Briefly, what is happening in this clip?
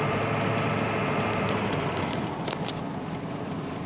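Ford 7.3 L Powerstroke turbo-diesel V8 running under steady driving, heard from inside the cab. The engine note is steady.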